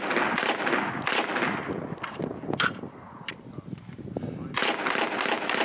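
Shots from a Sionics Lobo AR-15 rifle fired semi-automatic: three shots about two-thirds of a second apart, a single shot about halfway, then a quicker string of four near the end, about three a second.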